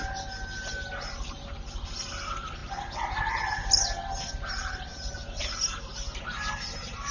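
Many baby chicks peeping together in a dense, overlapping chorus of short high peeps. Occasional soft knocks and rustles come through, the strongest about halfway.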